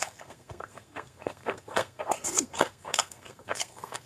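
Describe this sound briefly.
Close-miked chewing of egg omelette: a steady run of wet mouth smacks and short sharp clicks.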